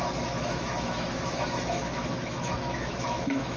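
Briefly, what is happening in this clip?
Steady running water from a tap into a basin, with a few short clicks or knocks scattered through it.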